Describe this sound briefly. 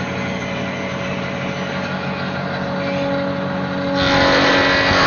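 Automatic wood-turning lathe shaping wooden hammer handles: its electric motors run with a steady hum.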